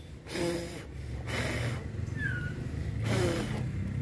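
A person blowing three short puffs of air onto a hand-held white-rumped shama fledgling, parting its breast feathers to see whether the chest is still full, a check for a thin, sickly bird. A brief, high falling chirp comes about midway.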